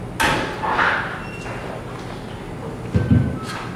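A wall oven's door slams shut with a sharp clunk that rings out for about half a second. A few lighter knocks near the end come from a ceramic casserole lid being lifted off.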